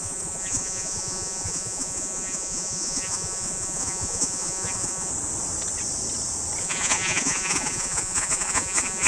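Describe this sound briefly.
A steady, high-pitched chorus of insects chirring in the field.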